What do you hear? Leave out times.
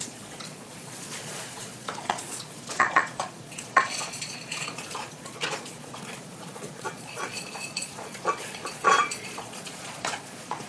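Dogs eating from food bowls: faint scattered clicks and clinks of food and bowls, with a few louder knocks.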